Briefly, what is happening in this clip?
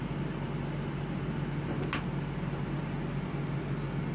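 Steady low hum of running bench equipment or a fan, with a few faint, scattered light clicks such as multimeter probes touching cell terminals.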